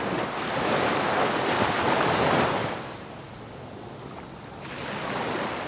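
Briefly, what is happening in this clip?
Ocean surf: waves breaking and washing in.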